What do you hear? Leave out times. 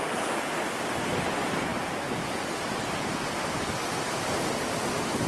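Ocean surf breaking and washing on the beach.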